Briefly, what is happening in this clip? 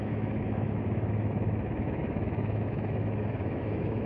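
Helicopter hovering, a steady drone with a constant low hum that does not change in level.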